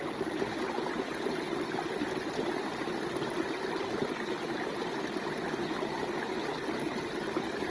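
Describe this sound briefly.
Forest stream running: a steady, unbroken wash of flowing water.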